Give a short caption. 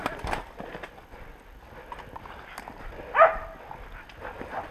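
Hunting dogs barking at a wild boar they are holding at bay.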